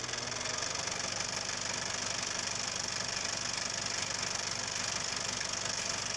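Film projector running: a fast, even mechanical clatter that grows slightly louder.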